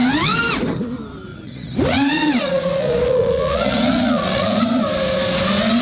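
FPV quadcopter's motors and propellers whining, the pitch rising and falling with the throttle. The whine climbs steeply to a high pitch under half a second in, drops and goes quieter for about a second, then climbs steeply again and wavers up and down for the rest.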